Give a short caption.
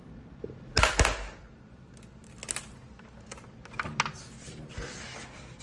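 Sharp clicks and cracks from a plastic drone propeller blade being bent down under load.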